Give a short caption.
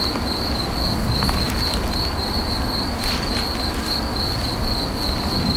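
Crickets chirping in a steady, even, high-pitched pulse that never breaks, over a low, steady rumble.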